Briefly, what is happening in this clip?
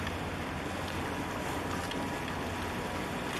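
Low, steady rumble of a passing container ship, mixed with wind on the microphone and water moving along the breakwater, with a few faint ticks.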